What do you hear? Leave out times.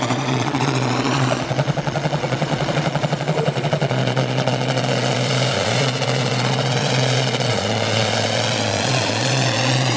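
International Harvester Turbo diesel tractor running at full throttle while pulling a weight-transfer sled, the engine note loud and steady.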